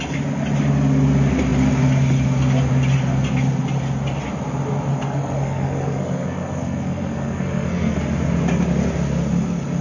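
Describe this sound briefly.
A metal spatula scrapes and clanks against a steel wok as fried noodles are stir-fried.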